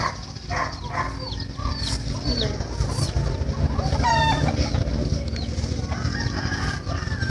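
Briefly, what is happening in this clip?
Chickens clucking, with a rooster crowing now and then, among rustling and sharp knocks from tree branches being handled.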